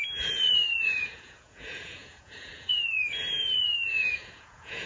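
Hunting dog's beeper collar sounding its point signal, a short falling tone followed by a longer falling tone, twice, about three seconds apart: the sign that the setter is standing on point.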